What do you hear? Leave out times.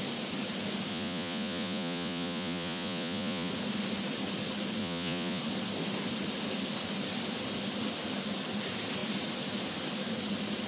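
Steady loud hiss of welding-shop floor noise with a faint steady hum beneath it, broken by a few sharp metallic clicks.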